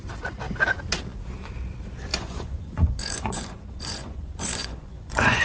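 Combination dial of a wall safe being turned by hand, giving a run of ratcheting clicks. The clicks grow louder and sharper about two and a half seconds in, and a louder noisy stretch follows near the end.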